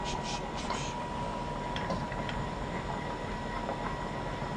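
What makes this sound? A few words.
spatula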